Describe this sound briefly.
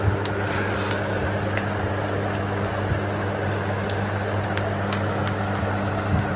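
Steady mechanical hum with an even hiss behind it, the background noise of a room, with a few faint clicks.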